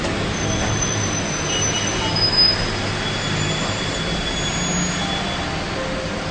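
Steady low rumble of background traffic noise, with a few faint, brief high squeals over it.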